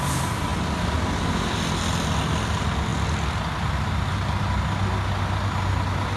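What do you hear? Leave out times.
Heavy diesel truck engine idling steadily, with a few short hisses of compressed air, typical of a truck's air brake system.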